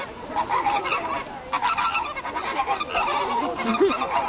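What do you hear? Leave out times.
A flock of American flamingos honking all together in a steady, overlapping din of goose-like calls.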